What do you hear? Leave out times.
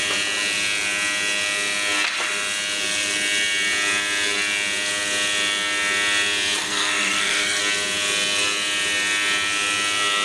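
Combination planer-thicknesser running and planing long boards: a steady, loud whine with the rushing noise of the cutterhead taking wood off.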